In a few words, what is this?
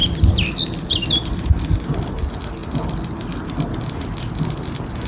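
sizzling food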